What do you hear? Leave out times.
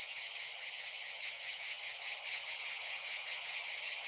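Insects chirring in a fast, even, high-pitched pulse.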